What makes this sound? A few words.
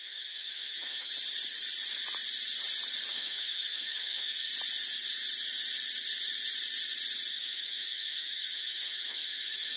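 insects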